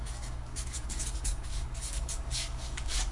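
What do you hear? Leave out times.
Felt-tip marker writing on a cardboard mailer: a quick run of short scratchy strokes.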